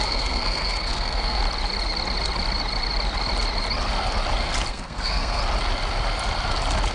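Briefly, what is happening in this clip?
Small 4WD electric RC truck driving fast over wooden deck boards, heard from a camera riding on it. The motor's whine rises and falls again and again with bursts of throttle, over a steady rumble and rattle from the wheels and chassis on the boards, with a few brief let-offs.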